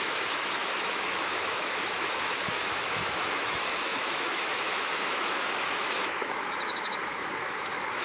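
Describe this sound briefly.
Steady rushing outdoor background noise with no distinct events; the dozing cat makes no sound.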